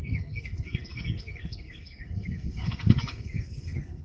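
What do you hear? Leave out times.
Songbird nestlings begging in the nest.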